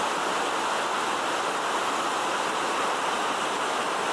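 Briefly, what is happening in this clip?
Steady rushing of ice and meltwater pouring down a cliff below a hanging glacier, as icefalls calve and avalanche.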